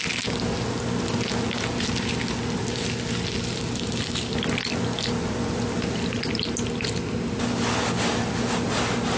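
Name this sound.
candy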